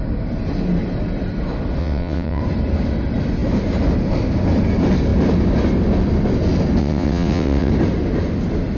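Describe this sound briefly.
Freight train cars, container flatcars and covered hoppers, rolling past close by: a steady loud rumble of steel wheels on the rails.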